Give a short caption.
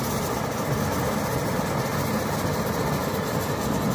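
Pressure cooker on a canister gas stove running at high heat: a steady hiss from the burner and venting steam.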